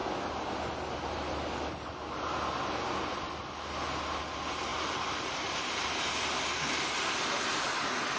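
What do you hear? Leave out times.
Diesel railcar engines running at a station as an ALn 668 diesel railcar pulls in alongside a standing Stadler GTW diesel unit, a steady engine drone.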